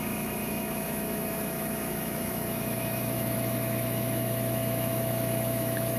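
Home-built micro-hydro plant running: a Marathon 30 kVA three-phase generator direct-driven by Pelton and Turgo turbines, giving a steady mechanical hum over a rushing water noise from the turbine housings. It grows slightly louder about two and a half seconds in.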